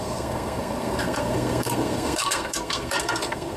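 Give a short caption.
Irregular metallic clicks and clinks of a combination wrench working the carburetor mounting bolts on a Tecumseh small engine as they are tightened.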